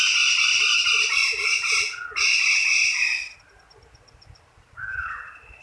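A wild animal call in tropical woodland: a harsh, buzzing call held about two and a half seconds, a short break, then a second call about a second long, followed by faint high ticking and a faint thin whistle near the end.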